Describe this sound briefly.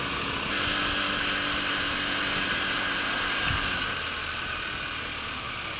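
Honda Super Cub 50's single-cylinder four-stroke engine running at road speed, with wind rush over the bike.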